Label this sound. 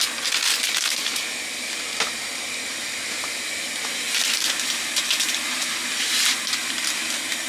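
food packaging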